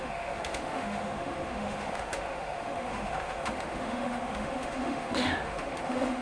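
Irregular keystrokes on a computer keyboard as a short BASIC program is typed, over a steady electrical hum.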